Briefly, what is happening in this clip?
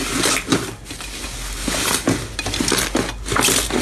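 Aluminium foil crinkling and tearing as hands peel it off a lump of slime, in dense irregular crackles.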